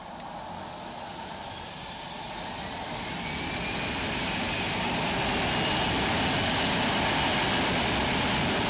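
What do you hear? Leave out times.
Air Berlin Airbus A321's twin jet engines at low power with a steady whine.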